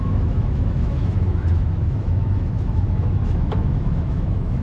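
Busy market background: indistinct voices of people over a steady low rumble, with one sharp click a little past halfway.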